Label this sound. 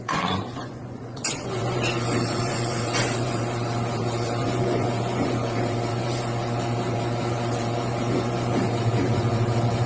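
espresso machine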